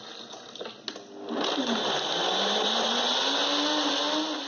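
Countertop blender: a couple of knocks, then the motor starts about one and a half seconds in, rising in pitch as it spins up, and runs steadily, blending a smoothie.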